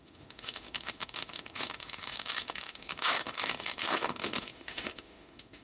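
A 2023 Topps Chrome baseball card pack's wrapper crinkling and tearing as it is pulled open by hand. The crackling is loudest about three to four seconds in and stops about five seconds in.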